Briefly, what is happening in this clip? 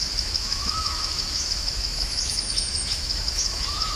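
Forest ambience: a steady, high, fast-pulsing insect drone.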